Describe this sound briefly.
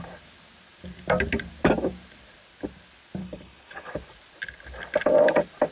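Irregular knocks, clicks and rustles close to the microphone from a caught bass and fishing gear being handled on a kayak, with louder clusters of knocking a few times.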